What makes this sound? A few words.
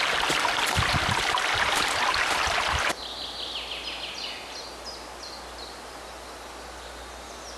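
stream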